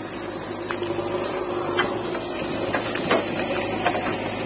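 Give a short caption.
Diesel engines of a JCB 3DX backhoe loader and a farm tractor running steadily. Scattered knocks and clatter sound as the backhoe bucket tips soil into a steel trolley.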